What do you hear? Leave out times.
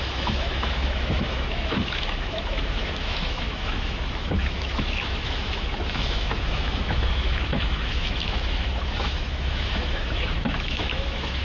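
Small rowing boat gliding through calm canal water.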